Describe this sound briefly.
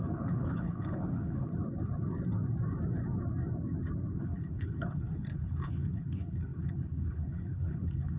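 Steady low rumble of engine and road noise heard from inside a moving car's cabin, with scattered light clicks.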